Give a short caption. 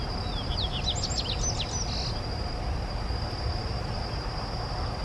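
Insects drone steadily on one high note, over a low rumbling background noise and a fainter lower steady hum.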